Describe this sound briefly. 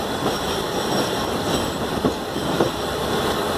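Passenger train running, heard from inside the coach by an open window: a steady rumble of wheels on track, with irregular clicks and clacks as the wheels run over rail joints and points through a yard.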